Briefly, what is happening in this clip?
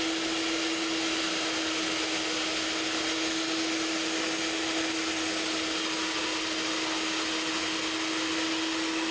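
Electric stand mixer running at a steady speed, beating cake batter; its motor gives a constant, even hum.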